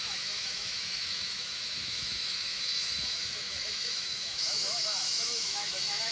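Steady high-pitched whine and hiss of aircraft turbine engines running, the hiss stepping up louder a little before the end, with faint voices underneath.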